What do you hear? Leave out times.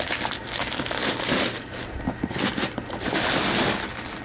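Packaging crinkling and crackling as a cardboard subscription box is unwrapped by hand.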